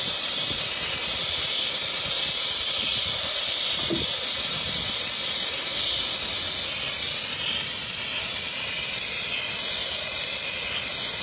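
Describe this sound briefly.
Steady high hiss of compressed breathing gas flowing from a breathing-apparatus hose and small mask held to a collapsed cat's nose to revive it. A few faint low knocks come and go.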